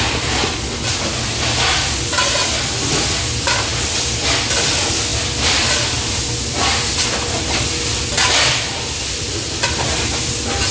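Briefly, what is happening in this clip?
Shredded potatoes and vegetables stir-fried in a large wok: a metal spatula scraping and knocking against the wok at irregular intervals over a steady sizzle. A low steady rumble runs underneath.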